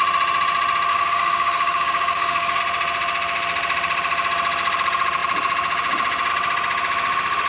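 CNC automatic wood lathe running, a steady high whine over a constant hiss.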